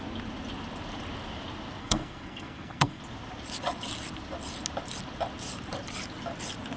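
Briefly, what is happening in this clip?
A kitchen knife splitting a live eel on a plastic cutting board.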